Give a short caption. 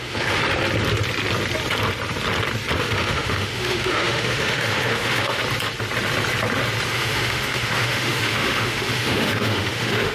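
Plastic crinkling and rustling as food is tipped out of a plastic bag into a slow cooker lined with a plastic liner, a dense run of crackles and rattles.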